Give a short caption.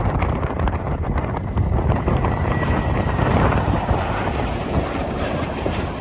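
Boeing 737-700 jet engines at takeoff thrust: a loud, steady roar with crackling as the airliner lifts off and climbs away.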